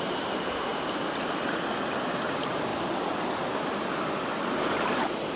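Shallow, stony river current running steadily over rocks, with a brief louder splash near the end as a small trout is lifted from the water by hand.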